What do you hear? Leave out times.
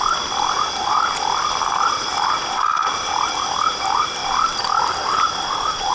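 Forest ambience of a frog chorus.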